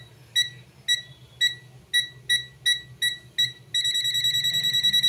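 ZOYI ZT-S1 multimeter's non-contact voltage (NCV) beeper sounding short high-pitched beeps, about two a second at first and gradually quickening. About three and a half seconds in they run together into rapid, near-continuous beeping as the meter picks up a live mains voltage.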